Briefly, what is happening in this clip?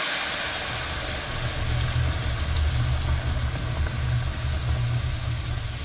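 Coq au vin braising liquid poured into a hot frying pan of butter and flour roux.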